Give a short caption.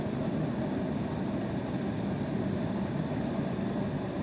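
Steady cabin noise inside an Embraer E190 taxiing: its twin GE CF34-10E turbofans running at low taxi thrust, with a constant rumble and hiss and a faint high whine.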